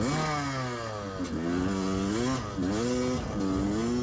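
1993 Yamaha YZ250 two-stroke dirt bike engine running hard under throttle, its pitch sliding down, then rising and dipping several times as the revs change.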